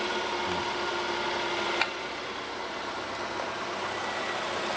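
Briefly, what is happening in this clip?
Nissan Almera's petrol engine idling steadily, just jump-started on a dead battery and now running on its alternator.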